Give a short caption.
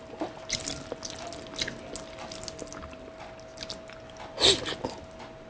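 Close-miked eating: chewing and wet mouth smacks from mouthfuls of palabok noodles, with many scattered sharp clicks. A faint steady hum at one pitch runs underneath.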